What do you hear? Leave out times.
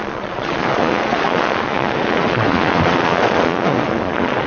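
Small bay waves breaking and washing up onto a sandy shore.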